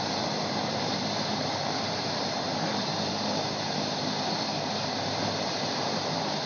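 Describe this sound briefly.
Bell 427 helicopter's twin turboshaft engines and main rotor running steadily on the ground before takeoff: a continuous turbine whine over rotor noise, with no change in pitch or level.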